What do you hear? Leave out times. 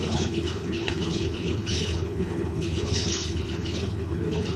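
Small birds chirping again and again over a steady low hum.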